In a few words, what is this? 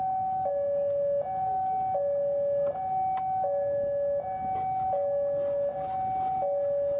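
level crossing alarm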